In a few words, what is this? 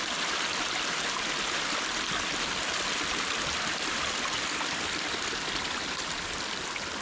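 running water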